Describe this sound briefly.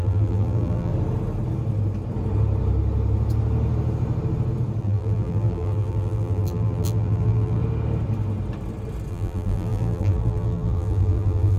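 Straight-piped semi truck diesel engine heard from the cab, a low rumble that swells and eases with the throttle while the truck moves slowly in traffic.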